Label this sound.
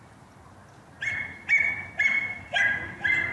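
dog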